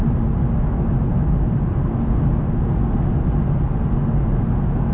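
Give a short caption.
Inside the cabin of a Lexus RC F Track Edition cruising at a steady speed: the 5.0-litre V8 drones at a constant pitch under a steady rumble of road and tyre noise.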